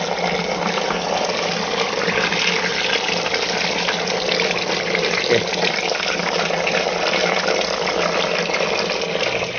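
Water pouring in a steady stream from a PVC return pipe and splashing onto sponge and bio-media in a pump-fed aquarium filter. It gets a little quieter in the last couple of seconds.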